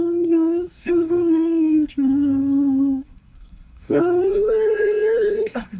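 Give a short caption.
A person humming a tune in long held notes, one after another with short gaps.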